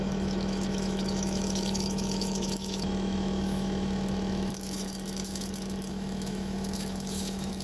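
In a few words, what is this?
sizzling oil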